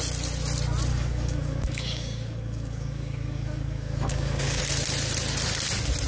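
Honeybees buzzing steadily around their disturbed nest, with a sharp click about one and a half seconds in and scattered crackles and snaps in the second half.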